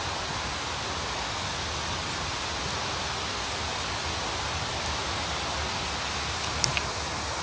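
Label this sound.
rustling leaves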